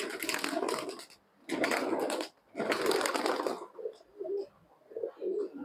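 Domestic pigeons' wings flapping in three loud bursts of clatter over the first four seconds, then several pigeons cooing.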